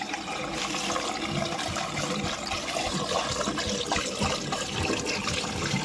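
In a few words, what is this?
engine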